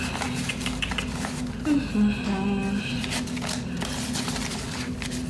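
Paper banknotes rustling and flicking as a stack of bills is handled and counted, a run of short crisp paper sounds, with a brief murmured voice about one and a half seconds in.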